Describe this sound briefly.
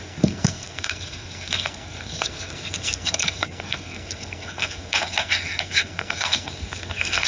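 A 15 cm square sheet of origami paper being folded and creased by hand, pressed flat against a table.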